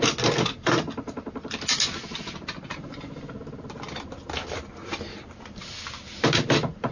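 Fingers scratching and picking at brown packing tape on a cardboard box, with scattered sharp crackles and rips of tape: the loudest about one and a half seconds in, and a few more close together near the end.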